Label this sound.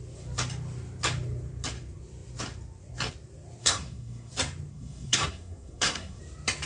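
hand tool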